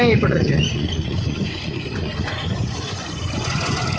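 A motor two-wheeler riding along a road: its engine and the wind of riding make a steady low rumble.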